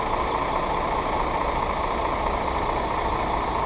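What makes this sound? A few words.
engine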